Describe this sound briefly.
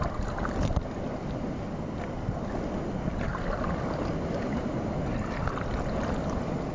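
Pool water sloshing and splashing right at the microphone of a camera held at the waterline, washing over it at times.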